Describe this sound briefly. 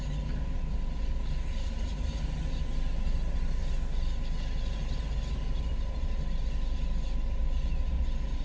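Steady low rumble of a car's engine and tyres, heard from inside the cabin while driving through city streets.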